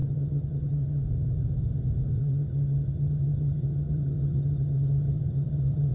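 Steady low rumble of an approaching train.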